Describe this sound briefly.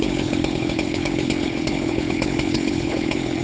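Husqvarna 3120XP chainsaw's big two-stroke engine idling steadily, with three brief knocks along the way.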